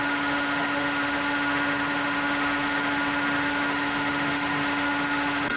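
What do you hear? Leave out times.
Electric angle grinder with a sanding disc sanding pine pallet boards, its whine wavering in pitch as it is pressed into the wood.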